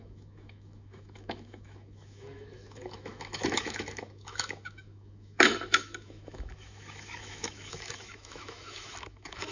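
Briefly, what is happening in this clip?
A homemade paper-and-card model garbage truck being handled: scattered taps, clicks and paper rustling as its parts and paper scraps are moved by hand.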